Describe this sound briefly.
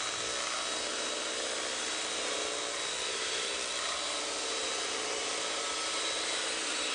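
Electric hand mixer running steadily, its beaters whipping cream in a bowl.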